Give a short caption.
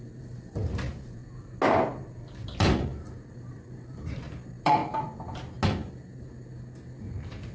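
Clean dishes and kitchenware being handled and put away: glasses, cups and plates clinking and knocking as they are picked up and set down, in a long series of separate sharp knocks.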